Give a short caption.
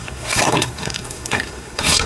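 Slime squeezed and kneaded by hand in a bowl. First a soft, thick slime gives a steady run of quick sticky crackles and small pops.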